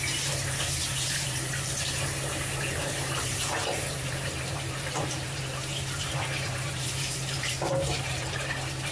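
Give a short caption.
Tap water running into a stainless-steel kitchen sink while cuttlefish are rinsed and handled.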